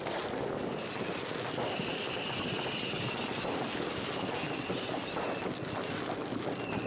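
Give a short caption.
New Year's fireworks going off all around: a loud, unbroken din of bangs and crackle from many firecrackers and rockets.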